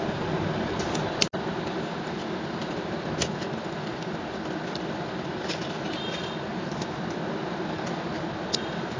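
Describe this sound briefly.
Steady background hiss with scattered small clicks and taps from plastic pens and packaging being handled.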